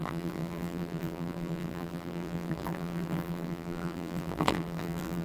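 Sticky glue slime squishing and pulling as a hand works it out of a plastic tub, with a few faint clicks, the sharpest a little before the end.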